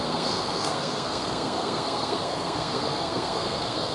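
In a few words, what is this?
ambience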